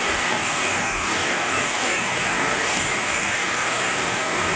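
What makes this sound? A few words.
arc welding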